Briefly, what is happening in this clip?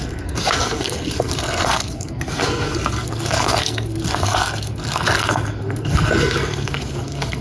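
Hands squeezing and turning raw chicken pieces in a thick spice marinade in a metal pot: irregular wet squelches and slaps.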